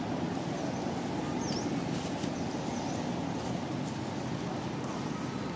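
Steady outdoor background noise, with a few short high bird chirps about two to three seconds in.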